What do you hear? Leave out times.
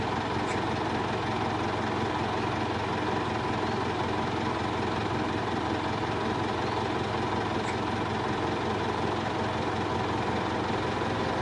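Car driving through town streets: steady engine and road noise.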